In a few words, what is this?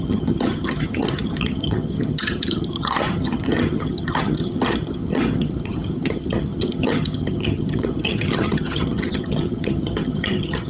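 chewing clay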